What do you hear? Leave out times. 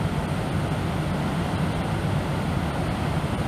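Steady deep-bass brown noise, billed as the beach heard from indoors: an even, unbroken low noise that is dull in the treble, with no rise and fall of single waves.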